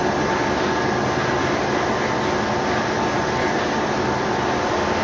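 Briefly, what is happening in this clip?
A forklift engine and grape-processing machinery run steadily together, a constant mechanical drone with a few steady whining tones over it.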